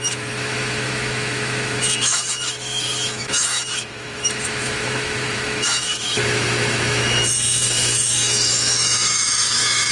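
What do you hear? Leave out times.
Table saw running and cutting wood.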